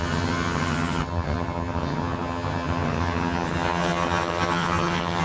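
A car driving past on a residential street, its tyre and engine noise swelling to a peak about four and a half seconds in and then fading.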